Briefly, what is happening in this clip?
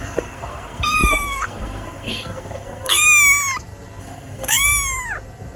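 Young kittens mewing.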